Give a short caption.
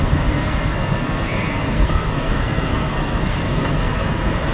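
Steady urban street ambience: a constant rumbling hum.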